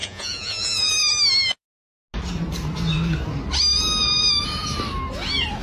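A cat's long meow, falling slightly in pitch and cut off by a brief silence. Then a fluffy kitten in a play fight gives a long drawn-out cry that rises briefly and slowly falls, and a short cry just before the end.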